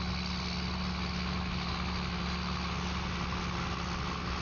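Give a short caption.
John Deere 7810's six-cylinder diesel engine running steadily under load, pulling a spring-tine cultivator through the soil.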